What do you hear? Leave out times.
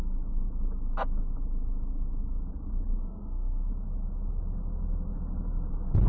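Steady low engine and road rumble of a moving car, heard from inside the cabin.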